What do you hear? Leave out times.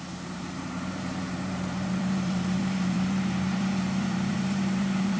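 Cabin cruiser motorboat passing at speed.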